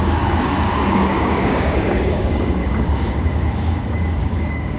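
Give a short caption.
Train running past on the rails.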